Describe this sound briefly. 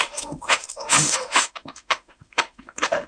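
Close-miked chewing of flying fish roe and sea grapes: a dense run of small sharp pops and crunches, with brief lulls.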